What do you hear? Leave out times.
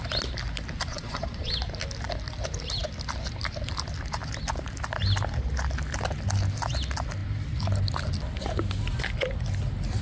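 Dog eating raw meat, with irregular wet chewing and smacking and many sharp clicks.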